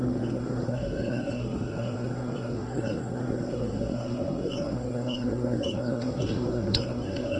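Outdoor ambience with a small bird repeating short chirps and longer drawn-out trill notes over a steady low hum, and one sharp click about six and a half seconds in.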